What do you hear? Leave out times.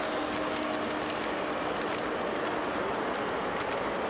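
O gauge three-rail model train rolling past: a diesel locomotive and autorack cars making a steady rattle of wheels on track.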